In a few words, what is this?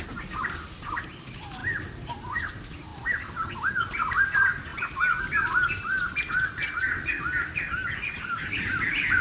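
bird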